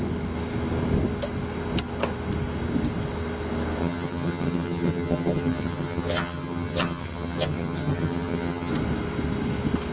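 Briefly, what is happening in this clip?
Vacuum pump running steadily with a hum while it pulls a deep vacuum on a new air-conditioner line set, with a number of short, sharp clicks.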